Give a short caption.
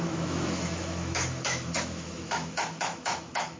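Close-up wet mouth sounds of someone eating santol.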